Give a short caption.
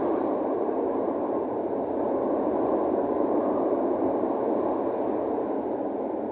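Steady rushing wind at sea, swelling and easing slowly.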